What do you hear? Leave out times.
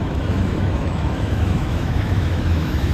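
Steady low rumble of road traffic heard from a moving vehicle: engine and tyre noise.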